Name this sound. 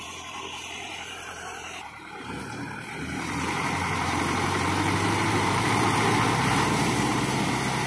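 tractor engine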